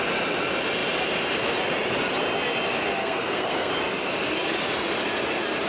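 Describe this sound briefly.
Scale RC model wheel loader (a homemade 1:8 Caterpillar 988F) driving and working its bucket: high motor whines that rise and fall in pitch as it moves, over a steady, dense hall din.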